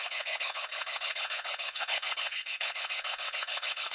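Spirit box (a radio scanner sweeping rapidly through stations): a continuous hiss of static chopped into about eight to ten even pulses a second, listened to for voice-like fragments taken as spirit answers.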